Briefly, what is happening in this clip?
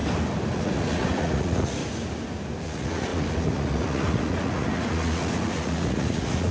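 Freight train of tank cars rolling past at close range: a steady, noisy rumble of steel wheels on the rails.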